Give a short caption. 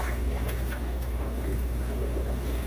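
Aquarium water bubbling and trickling steadily over a constant low hum, with a few faint splashes as a hand net is worked through a tote of water.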